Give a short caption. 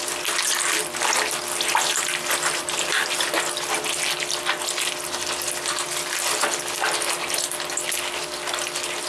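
Handling sounds of long rubber gloves being pulled on and a plastic bleach jug being picked up.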